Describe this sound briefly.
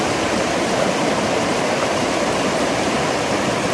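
Shallow, fast river rushing over stones in rapids: a steady, even wash of flowing water.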